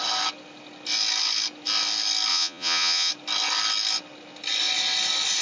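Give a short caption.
Bowl gouge cutting the inside of a small black walnut bowl spinning on a wood lathe.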